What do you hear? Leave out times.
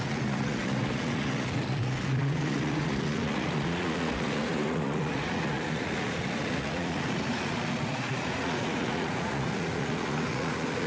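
Several compact-car engines revving hard and continuously in a demolition derby, their pitch climbing and falling again and again as the cars accelerate, reverse and ram one another. The sound stays loud throughout.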